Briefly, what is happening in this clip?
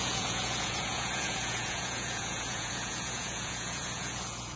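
Hot water rushing out of an opened outlet tap on a heat-pump hot water tank, spraying and splashing onto the ground.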